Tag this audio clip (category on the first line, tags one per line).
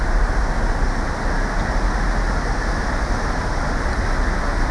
Soundscapes > Nature
data-to-sound
Dendrophone
artistic-intervention
alice-holt-forest
field-recording
weather-data
sound-installation
nature
phenological-recording
soundscape
modified-soundscape
natural-soundscape